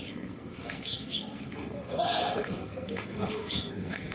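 A goat bleating: one short bleat about two seconds in and another right at the end.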